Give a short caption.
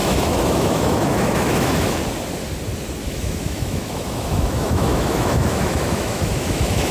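Ocean surf breaking and washing up a sandy beach.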